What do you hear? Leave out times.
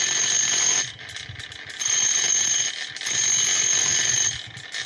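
Angle grinder with a sanding pad abrading a slate slab: a steady high whine over grinding noise.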